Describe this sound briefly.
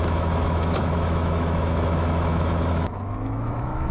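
Light aircraft piston engine running steadily with a low drone.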